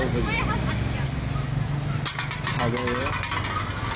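People's voices talking over a steady low hum that stops about three seconds in, with a few sharp clicks a little past the middle.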